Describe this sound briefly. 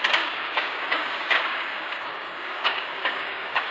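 Ice hockey play: sticks clacking on the puck and ice, and skates scraping, over a steady arena background.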